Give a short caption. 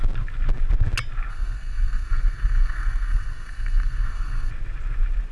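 Mountain bike ridden along a rocky dirt single track, heard from the rider's own bike: a steady low rumble of tyres and frame over the trail.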